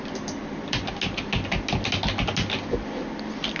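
Computer keyboard typing: a quick run of keystrokes starting about a second in and lasting about two seconds, as a short name is typed into a text field.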